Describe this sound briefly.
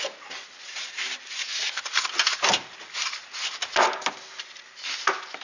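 Irregular knocks, scrapes and rubbing of hands and hard parts working around a car battery seated in its engine-bay tray, with a few sharp clicks standing out.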